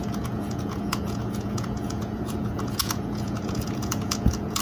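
Small irregular clicks and ticks of a screwdriver working the screw terminal on a plastic time relay, as a wire is fastened, with a duller knock about four and a half seconds in, over a steady low hum.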